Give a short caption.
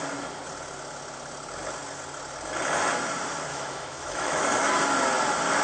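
BMW X6 M50d's 3.0-litre tri-turbo straight-six diesel, set in Sport mode, revved while standing in Park/Neutral: about eight rev blips rising and falling.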